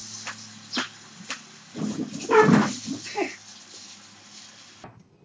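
A brief burst of noise at the start, then a few short, whining, pitched calls over a faint steady hum; the loudest call comes about two and a half seconds in. Everything cuts off about five seconds in.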